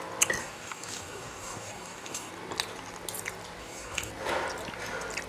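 Chewing and mouth sounds of people eating, with scattered light clicks of a fork and spoon against ceramic plates; the sharpest click comes about half a second in.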